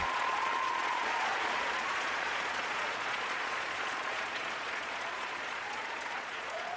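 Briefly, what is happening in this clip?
Crowd applauding.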